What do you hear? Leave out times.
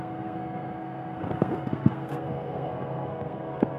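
Earthmoving machine's engine idling with a steady hum.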